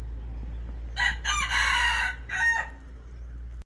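A rooster crowing once, a call of about a second starting about a second in, followed by a shorter call, over a steady low rumble that cuts off abruptly near the end.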